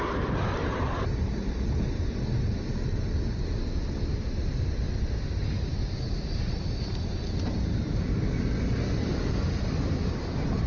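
Wind rumbling on the microphone of a camera on a moving bicycle, mixed with passing car traffic. The sound changes abruptly about a second in, and the upper range drops away.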